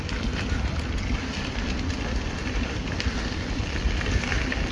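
Steady low rumble of a narrowboat under way, its engine running at low revs, with a few faint clicks.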